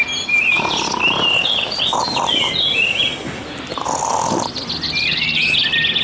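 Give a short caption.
Small birds chirping and twittering in quick, repeated short calls. A few brief louder noises come in between.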